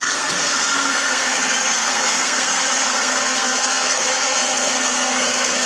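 Small battery-powered electric winch running steadily, reeling in its cable under load as it lifts the front of a lawn tractor; the motor starts abruptly just after the beginning.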